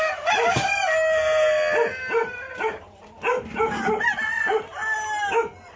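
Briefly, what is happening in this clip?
A flock of native chickens calling, several at once.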